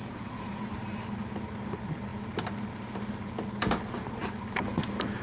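A steady low hum, with a few light clicks and knocks scattered through the second half.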